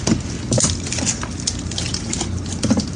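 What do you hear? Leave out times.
Hands squishing and stretching a large lump of pink slime, giving irregular sticky clicks and small pops as it folds and pulls apart.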